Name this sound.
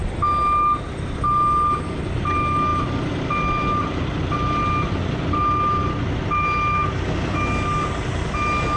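backup alarm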